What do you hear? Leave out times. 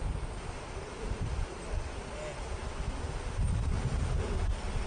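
Wind buffeting the microphone.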